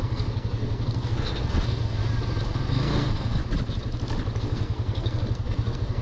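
Suzuki GSX-S150 single-cylinder four-stroke engine running at low speed while the bike is ridden slowly over a rough dirt track, with a fast, even low pulsing throughout.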